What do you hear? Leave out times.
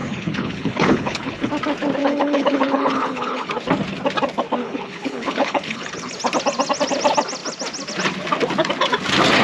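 A flock of chickens clucking and calling to one another.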